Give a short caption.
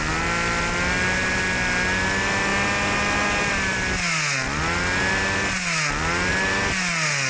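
Komatsu Zenoah BC2300 23cc two-stroke brush cutter engine being revved.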